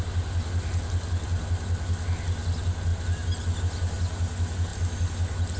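A train's diesel engine idling, a steady low throb of about six pulses a second.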